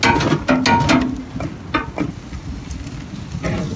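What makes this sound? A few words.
grilling meat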